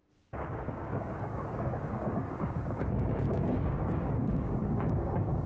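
Thunderstorm: rain with a continuous low rumble of thunder, starting abruptly about half a second in, with sharp crackles in the second half.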